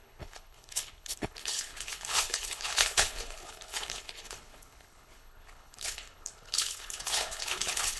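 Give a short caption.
Foil trading-card pack wrappers being torn open and crinkled by hand, in repeated bursts of rustling and crackling.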